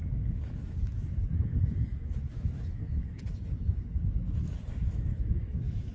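Wind buffeting the microphone: an uneven low rumble throughout, with a few faint clicks.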